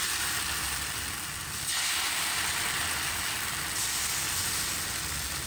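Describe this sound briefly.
Thin rice batter for neer dosa sizzling as it is poured onto a hot, freshly seasoned cast-iron dosa tawa.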